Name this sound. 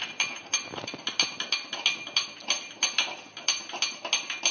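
spoon in glass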